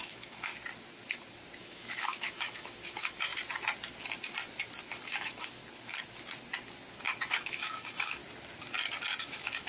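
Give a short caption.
Shetland sheepdog puppy eating dry kibble from a bowl: irregular crunching and clicks of kibble and muzzle against the bowl, in bursts with short pauses between mouthfuls.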